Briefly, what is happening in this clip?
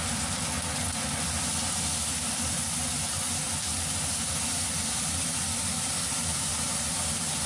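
Chopped chicken and bell pepper sizzling steadily as they fry in a hot pan, turned over with a wooden spoon, over a steady low hum. The chicken is being crisped in its own fat, with no oil added.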